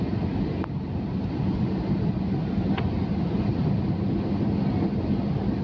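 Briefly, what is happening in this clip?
Airliner cabin noise heard by the wing: the underwing turbofan engine and rushing air make a loud, steady rumble with a constant low hum.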